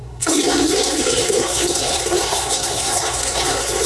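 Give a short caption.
Toilet flushing.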